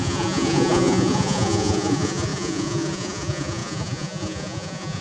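A motor vehicle's engine running steadily with a fast, even pulse, slowly getting quieter.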